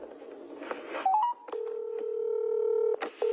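Telephone call tones. A quick rising run of short beeps is followed by a long, low, buzzy tone and one short repeat of it, the sound of a call being placed and ringing through on the line.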